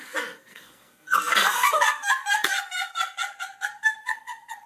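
Young women laughing: a short giggle at first, then, about a second in, a long high-pitched laugh in rapid, even pulses that fades near the end. A single sharp clap comes partway through.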